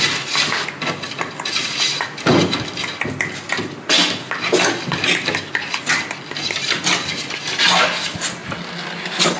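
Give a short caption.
Husky puppies' claws scratching and scrabbling on a wooden board and tile floor.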